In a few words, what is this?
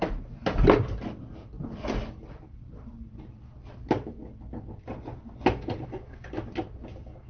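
tool handling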